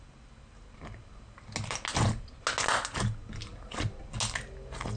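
Thick, jiggly clear slime being stretched and squished by hand: a run of irregular clicks and pops that starts about a second in.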